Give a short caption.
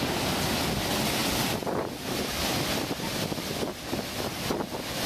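Continuous rushing of Upper Yosemite Fall's water plunging down the cliff.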